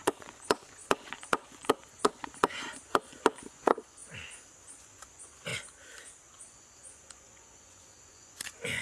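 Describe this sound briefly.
A knife tapping and knocking on a raw oyster shell to pry it open.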